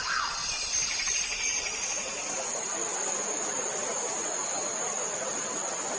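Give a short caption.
Tropical forest ambience.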